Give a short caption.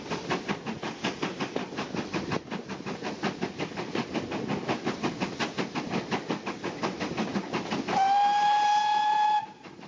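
A train hauled by a GWR Modified Hall 4-6-0 steam locomotive runs with a fast rhythmic clatter.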